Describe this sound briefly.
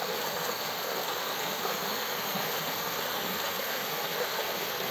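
A small waterfall pouring down between boulders and splashing over rock: a steady rush of water that does not change.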